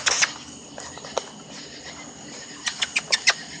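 Short sharp clicks or taps: a few at the start, one about one and a half seconds in, and a quick run of about six near the end. Faint steady high chirring of night insects runs underneath.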